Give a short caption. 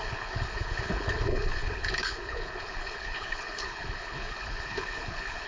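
Underwater pool sound picked up by a submerged camera: a steady hum of several tones over a low rush of water, with scattered sharp clicks and knocks from the underwater hockey game.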